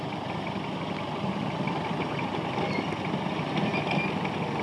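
Off-road 4x4 engine idling steadily during a vehicle recovery in snow.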